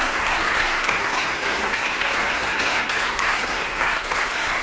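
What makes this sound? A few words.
audience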